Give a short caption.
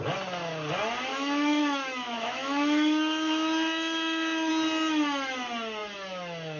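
Preethi Crown 500-watt mixer grinder running with its small chutney jar fitted.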